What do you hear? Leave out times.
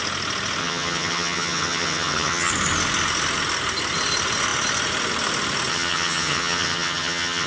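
Heavy diesel engine of construction equipment running steadily.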